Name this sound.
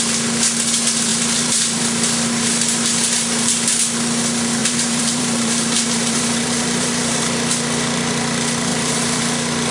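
leaf vacuum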